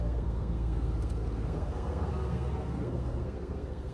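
Road traffic noise: a steady low rumble of motor vehicle engines and tyres. It cuts off suddenly at the end.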